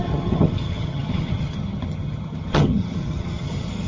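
A vehicle door slamming shut once, sharply, about two and three-quarter seconds in, over a steady low outdoor rumble. A brief low tone sounds just at the start.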